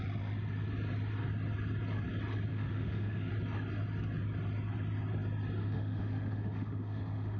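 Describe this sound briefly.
Eicher 480 tractor's diesel engine running steadily under way on the road, heard from the driver's seat right by the exhaust stack.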